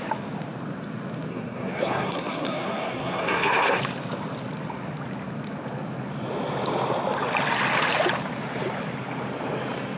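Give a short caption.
Knife chopping broccoli on a wooden chopping board.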